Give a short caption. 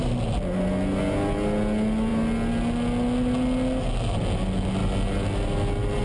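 Mazda RX-7 FD's engine heard from inside the cabin during a hard track lap. Its pitch climbs through the gears and drops back at each upshift.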